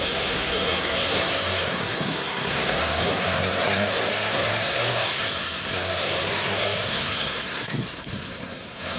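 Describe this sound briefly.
Honda GX35 35cc four-stroke engine on a go-kart, running loud.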